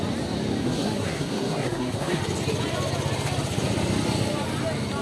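Busy city street at night: several people talking at once nearby, over a steady wash of traffic noise.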